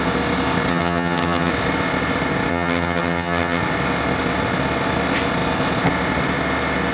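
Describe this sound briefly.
Milling machine spindle running with a small cutter, a 3/16 inch end mill or drill, cutting an aluminium block.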